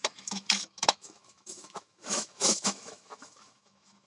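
Irregular light clicks, taps and rustling of handling, busiest about two seconds in.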